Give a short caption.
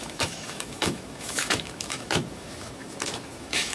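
Stiff glossy Panini Select trading cards being slid off the front of a stack one after another, each card making a light click or snap as it comes free.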